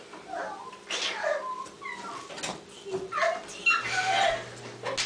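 High-pitched wordless vocal cries from a girl, with squeals, whimpers and giggles that bend up and down in pitch. A steady low hum starts about three-quarters of the way through.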